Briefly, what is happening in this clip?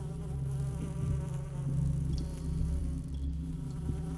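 Dark horror ambience soundscape: a low, steady drone of layered held tones, with a few faint ticks.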